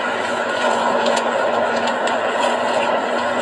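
Steady car cabin noise: an even rush with a low steady hum underneath.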